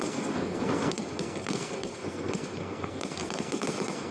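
Aerial fireworks bursting: an irregular series of sharp bangs, two or three a second, with a quicker run of reports about three seconds in.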